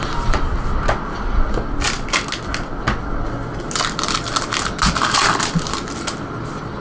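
Trading cards and foil card-pack wrappers being handled: cards clicking and sliding against one another, and crinkling from the wrappers, in scattered bursts that are densest about two seconds in and again around the middle.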